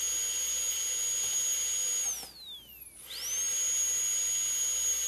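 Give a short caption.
High-speed dental handpiece whining at a steady high pitch over a hiss of water spray as it cuts tooth.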